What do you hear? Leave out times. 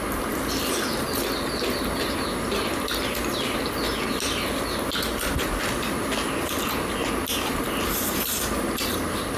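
Close-up eating sounds of people chewing and biting into chicken curry and rice eaten by hand, with many short, sharp clicks and smacks scattered throughout.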